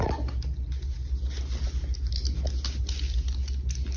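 Schnauzer puppies chewing and tugging at plush toys: scattered small clicks, rustles and mouthing noises, with one short, stronger sound just after the start.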